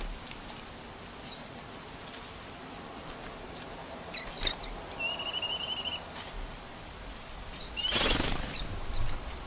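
Small birds chirping with thin high calls, and a short trilled call about five seconds in. A low rumbling noise grows louder in the last few seconds, with a loud rush about eight seconds in.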